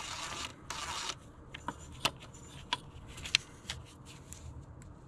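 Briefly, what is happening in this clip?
Socket ratchet on an extension, fitted with a T20 Torx bit, clicking as it backs out the screws of the PCV valve.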